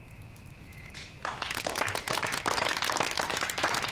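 A brief hush, then a small group of people clapping their hands, beginning about one and a half seconds in and carrying on as dense, steady applause.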